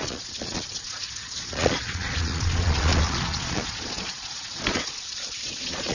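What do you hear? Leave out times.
Large water-laden plastic tarp being gathered and hauled, its sheeting rustling and crackling in faint irregular snaps, with water spattering off it.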